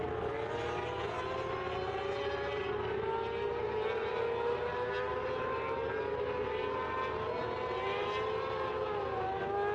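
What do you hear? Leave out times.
Several mini sprint car engines running at racing speed, their overlapping pitches rising and falling continuously as the cars circle the dirt oval.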